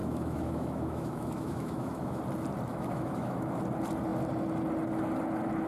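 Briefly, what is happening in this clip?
Jet airliner engines running.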